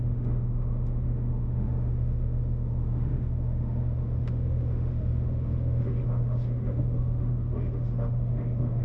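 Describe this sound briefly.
JR Kyushu 813 series electric train accelerating away from a station.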